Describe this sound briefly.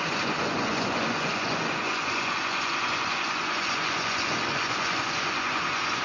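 A heavy engine running at a steady speed.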